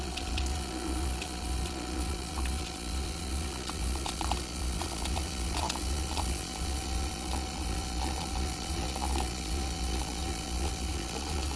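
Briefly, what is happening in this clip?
Nespresso Vertuo coffee machine brewing.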